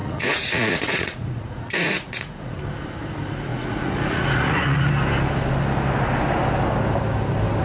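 An engine or motor running, its sound swelling over a couple of seconds and then holding steady, after two short noisy bursts near the start.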